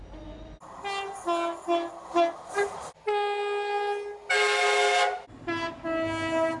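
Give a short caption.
British train two-tone horns sounding many short blasts, mostly paired high and low notes, from several different trains, with abrupt cuts between clips. One blast falls in pitch as its train passes.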